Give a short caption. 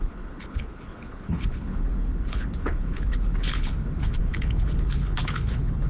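Scattered small clicks and taps of graphics-card parts and tools being handled by hand.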